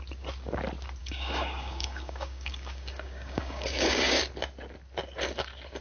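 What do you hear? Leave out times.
Close-miked eating: crisp crunching and chewing of kimchi, with several longer slurps of noodles in between.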